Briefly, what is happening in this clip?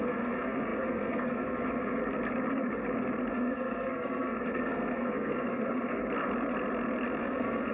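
Steady rolling drone of a bicycle riding on a paved trail, tyre and frame vibration carried to a bike-mounted camera.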